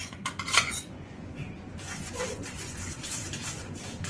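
A steel spoon clinking several times against a small steel bowl of ghee in the first second, then softer scraping of the spoon as ghee is spread on a roti on a steel plate.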